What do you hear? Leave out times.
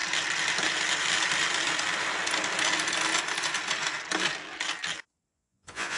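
Marbles rolling and clattering continuously through a hand-cranked 3D-printed plastic marble machine, a dense rattle of many small clicks.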